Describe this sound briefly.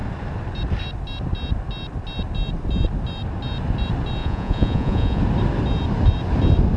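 Wind buffeting the microphone in flight under a paraglider.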